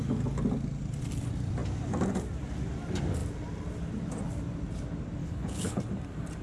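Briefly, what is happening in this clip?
JCB 3DX backhoe loader's diesel engine running steadily under load as the backhoe digs and swings.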